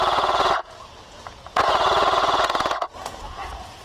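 Airsoft rifle firing two long bursts on full auto, a fast, even rattle of shots. The first burst cuts off about half a second in, and the second starts about one and a half seconds in and lasts just over a second.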